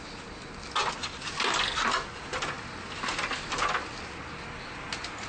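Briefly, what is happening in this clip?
Irregular knocks, taps and clicks of hands handling tools and a black window frame on a stepladder.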